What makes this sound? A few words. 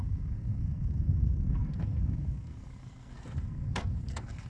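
wind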